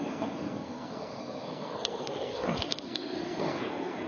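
Handheld gas torch burning with a steady rushing noise as it lights barbecue charcoal, with a few light clicks about two to three seconds in.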